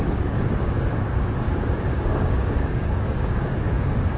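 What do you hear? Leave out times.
Car driving steadily along a gravel road: a continuous low rumble of tyres on gravel and engine noise.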